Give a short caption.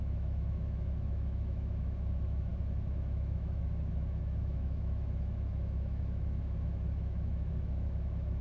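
Volvo B10TL double-decker bus's diesel engine idling steadily while the bus stands still, a deep even rumble heard from inside the passenger cabin.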